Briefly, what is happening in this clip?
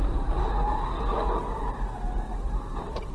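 Car running: a steady low engine and road rumble.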